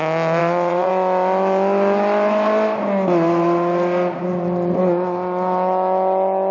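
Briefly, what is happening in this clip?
Fiat Seicento rally car's engine at full throttle and high revs.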